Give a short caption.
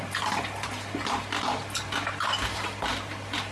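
A metal spoon clicks and scrapes against the inside of a plastic Pot Pasta pot as the pasta is scooped out, mixed with chewing. The sounds come as scattered light clicks.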